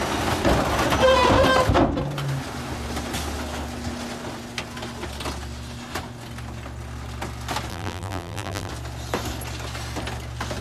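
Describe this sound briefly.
McNeilus rear-loader garbage truck's hydraulic packer compacting bulky waste, with wood and furniture cracking and splintering over the steady running of the truck's engine.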